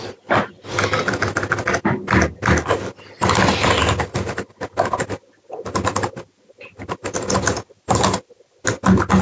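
Laptop keyboard typing, faint: irregular bursts of quick key clicks with short pauses between them.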